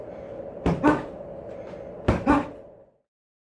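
Boxing gloves striking a doorway-mounted Quiet Punch punching bag in quick one-two pairs of thuds, about one pair every second and a half. The sound cuts to silence near the end.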